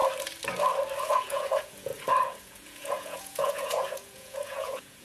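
Wooden spatula scraping and tossing rice against a nonstick wok in a quick run of uneven, croaky strokes that stops about half a second before the end.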